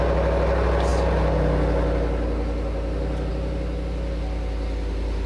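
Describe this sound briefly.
A GMC Sierra pickup's engine started with the push-button ignition: a brief crank.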